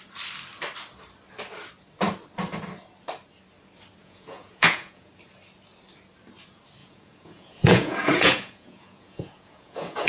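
Scattered knocks and bumps in a small room, with two loud knocks a little over seven and a half seconds in, about half a second apart.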